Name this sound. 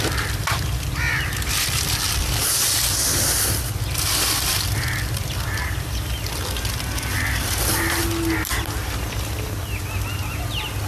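crow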